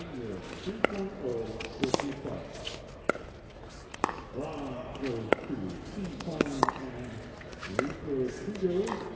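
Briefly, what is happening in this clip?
Pickleball rally.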